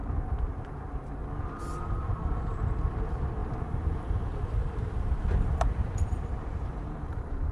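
Wind rumble on the microphone and tyre noise on asphalt from a bicycle being ridden, with a sharp click about five and a half seconds in.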